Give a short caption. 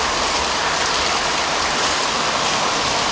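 Heavy rain falling steadily on leaves and the ground: a constant, even hiss and patter.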